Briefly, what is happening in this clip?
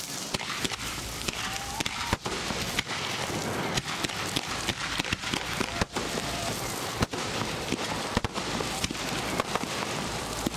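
Aerial fireworks shells launching and bursting at close range: a dense, unbroken run of sharp bangs with crackling between them.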